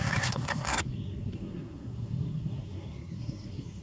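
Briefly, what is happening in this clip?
Test shots from a Gamo Silent Cat .177 spring-piston air rifle heard up close: several sharp snaps and clicks.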